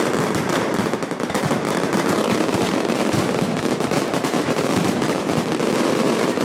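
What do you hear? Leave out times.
Fireworks display: aerial shells bursting overhead in rapid, overlapping bangs with hardly a pause.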